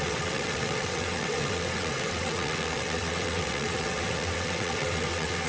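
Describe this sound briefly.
Steady hum and hiss of a running kitchen gas stove heating a pan of water.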